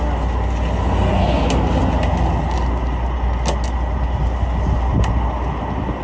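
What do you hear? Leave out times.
A truck's diesel engine idling as a steady low rumble, with a few sharp knocks and scrapes as a bent rubber mudflap behind the trailer wheels is tugged by gloved hands to bend it back.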